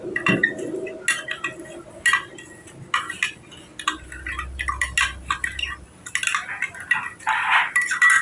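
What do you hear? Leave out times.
Metal spoon clinking against a drinking glass as milk is stirred, in sharp, irregular clinks.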